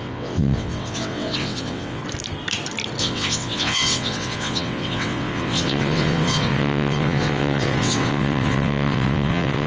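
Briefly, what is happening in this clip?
Hands squishing chicken pieces through a thick yogurt and green chutney marinade in a glass bowl.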